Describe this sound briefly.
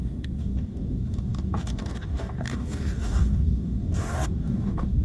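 A person chewing a mouthful of food with the mouth covered by a hand.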